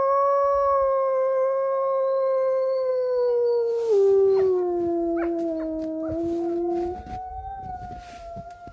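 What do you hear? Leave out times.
A white wolf howling: three long howls.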